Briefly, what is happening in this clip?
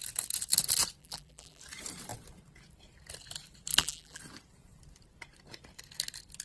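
Utility knife blade slicing through a bar of soap scored into a grid, the small cubes crunching and crumbling off in a series of crisp scraping strokes.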